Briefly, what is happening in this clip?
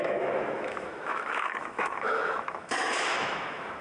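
Paintball markers firing: sharp pops, singly and in quick runs, each trailing off in a long echo in a large hall.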